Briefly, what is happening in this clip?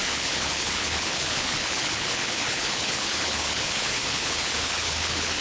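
Steady rain falling on trees and foliage: an even hiss, unchanging throughout.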